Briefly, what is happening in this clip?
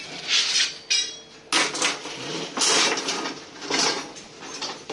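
Steel reinforcing bars clanking and rattling against one another and the steel table of a rod bending machine as they are handled and laid in place.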